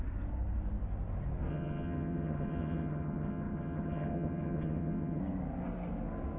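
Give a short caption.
Stock car engines running hard, one revving with a rising pitch.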